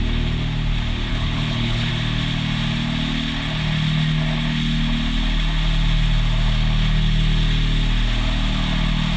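BMW K1200S inline-four engine breathing through an Akrapovic slip-on exhaust, running steadily under way, with rushing wind and road noise.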